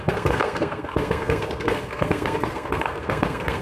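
Aerial fireworks bursting in quick succession: a dense run of sharp bangs and crackles, several a second.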